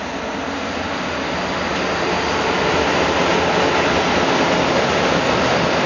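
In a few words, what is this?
freight train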